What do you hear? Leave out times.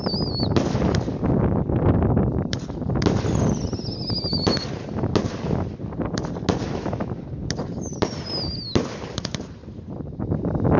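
A 19-shot, 1.2-inch firework cake firing in sequence.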